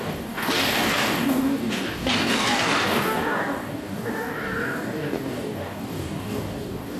Inside of the main building of Hasedera building. You can hear tourists and children talking, as well as coins being thrown inside the prayer chest. Recorded with Zoom H2n
Kanagawa-ken, Japan